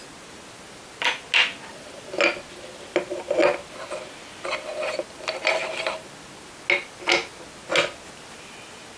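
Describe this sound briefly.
Small metal parts of a V-twin engine model kit clinking, tapping and scraping as they are handled and screwed together by hand: an irregular run of sharp clicks and clinks.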